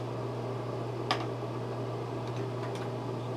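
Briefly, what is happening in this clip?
Steady, even hum of a running fan motor. A few sharp clicks and taps break over it.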